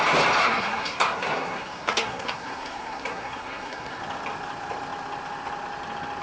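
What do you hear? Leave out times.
Peterbilt 379 log truck's Detroit Series 60 diesel idling steadily, with several loud hisses of compressed air from its air brake system.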